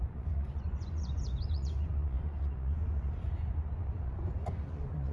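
A small bird chirps a quick run of about eight short, high, downward-sweeping notes about half a second in, over a steady low rumble. A single sharp click comes near the end.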